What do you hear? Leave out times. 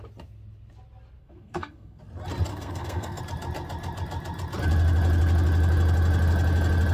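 Electric sewing machine stitching a seam. A few clicks and a short beep come first.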